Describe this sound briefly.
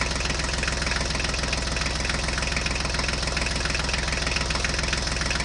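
A tractor engine running steadily, starting abruptly just after the opening.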